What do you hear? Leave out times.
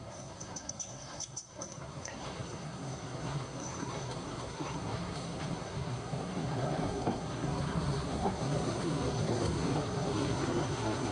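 Model BR Class 08 diesel shunter running past on the layout's track.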